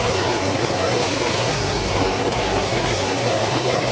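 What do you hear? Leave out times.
Electric concrete pan mixer running steadily, its blades churning a damp cement mix.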